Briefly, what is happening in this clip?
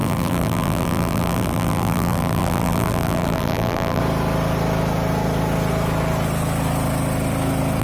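John Deere LA115 riding lawn mower's engine running steadily.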